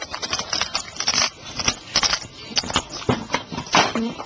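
Irregular rustling and clicking handling noise close to the microphone, as hands move plush toys on the carpet.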